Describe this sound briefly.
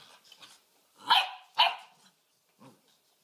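English mastiff puppies play-fighting, with softer scattered vocal noises.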